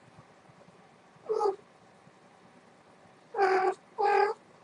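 Cat meowing: three short meows, one about one and a half seconds in and two in quick succession near the end.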